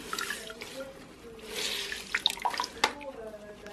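Water splashing and dripping into a bucket as wet cloth is squeezed and wrung out by hand while it is rinsed, with two splashy bursts, one at the start and one about halfway. A sharp click about three seconds in.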